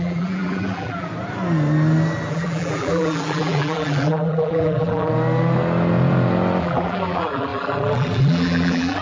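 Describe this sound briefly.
Rally cars' engines revving hard, the engine note climbing and dropping again and again as the cars accelerate and change gear through corners, with some tyre skidding. Several short clips of different cars follow one another, each cutting in abruptly.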